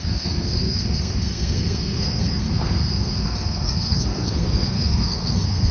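Crickets chirring steadily in the background, an unbroken high-pitched trill, over a low rumble. A few faint clicks come about three and a half seconds in.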